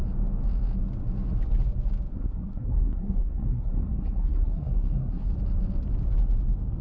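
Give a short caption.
Car driving: steady low engine and road rumble.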